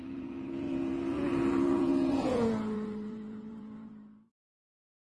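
Rally car approaching and passing at speed, its engine note growing louder and rising slightly, then dropping in pitch about two seconds in as it goes by and fading away. The sound cuts off suddenly near the end.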